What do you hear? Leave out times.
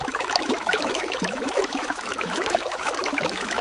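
Gentle lake waves lapping: a steady wash of water full of small, irregular splashes and trickles, with no large swells breaking.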